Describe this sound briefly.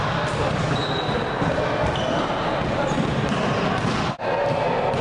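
Volleyball game sounds in an echoing gymnasium: ongoing chatter and calls from players and spectators, with the ball being struck and hitting the floor.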